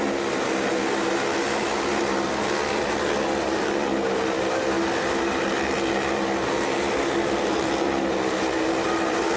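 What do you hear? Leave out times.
Several motorcycle engines running loud and steady without a break, held at a constant high speed as the riders circle the vertical wooden wall of a well-of-death drum.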